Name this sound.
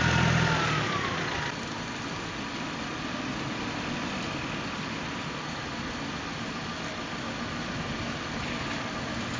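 engine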